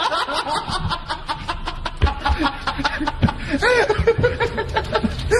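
A person laughing in quick runs of short, breathy snickers, with rising and falling pitch.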